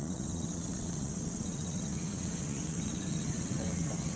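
Insects calling: a steady high-pitched chorus with a short chirp repeating about once a second, over a low steady rumble.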